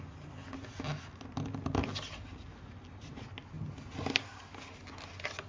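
Paper being folded and creased by hand against a tabletop: soft rustling and rubbing, with a couple of sharper crackles about two seconds in and again just past four seconds.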